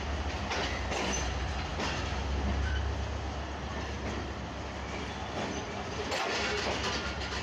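Passenger train coach rolling slowly on arrival at a station, heard from the open coach doorway: a steady low rumble with scattered sharp metallic clanks from the running gear, the loudest bunches about six and a half and seven and a half seconds in.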